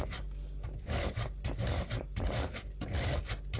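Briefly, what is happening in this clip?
A bar of Sarma stain-removing laundry soap being rubbed up and down the fine side of a metal box grater into a plastic bowl.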